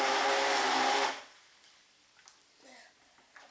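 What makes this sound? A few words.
RC boat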